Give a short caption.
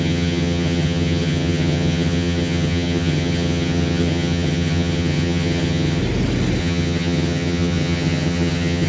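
A car engine idling steadily at an even low pitch.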